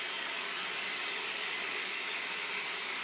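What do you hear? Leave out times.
Sawmill band saw running steadily, an even, unbroken machine noise with no pauses or changes.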